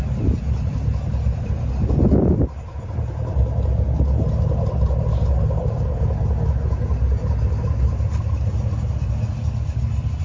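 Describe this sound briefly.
1973 Chevrolet Corvette's V8 engine running with a deep, steady rumble under way.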